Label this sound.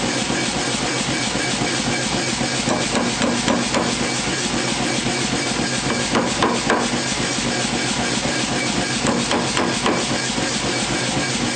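power hammer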